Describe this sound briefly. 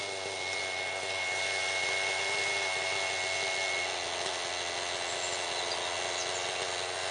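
Redline .53 two-stroke nitro engine with a Redline Hi Flow tuned pipe, running steadily at low speed in a T-Rex 600N model helicopter on the ground, with the rotor turning.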